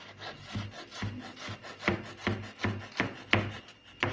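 Kitchen knife chopping potato into small dice on a wooden cutting board: a steady run of blade knocks on the wood, about two to three a second. The strokes stop just before the end.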